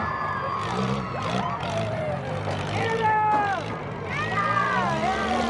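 Demolition derby cars' engines running in the dirt arena, a steady low drone under shouting voices.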